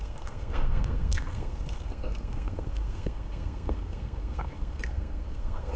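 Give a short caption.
Close-up eating sounds: instant noodles being slurped and chewed.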